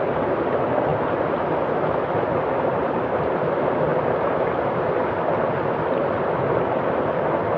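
Shallow rocky stream running steadily, water spilling over stones in a small cascade.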